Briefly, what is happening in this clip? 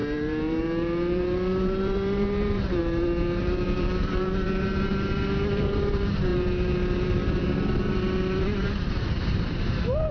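Yamaha Force 1 underbone's two-stroke engine under hard acceleration.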